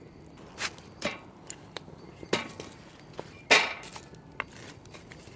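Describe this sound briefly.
Wood fire crackling in a metal fire pit: irregular sharp cracks and knocks.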